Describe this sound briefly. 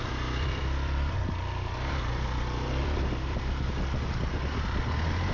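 Hero XPulse 200 motorcycle ridden over a rough dirt trail, its single-cylinder engine running under changing throttle.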